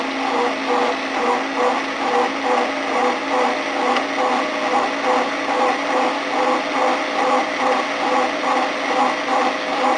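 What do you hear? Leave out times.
Hell Feldfernschreiber (Feld-Hell) teleprinter running at its nominal speed.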